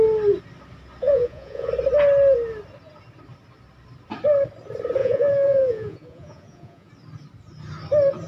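Ringneck dove (puter) cooing: the end of one coo, then three more about three seconds apart. Each is a short rising note, a rolling trill and a long falling note.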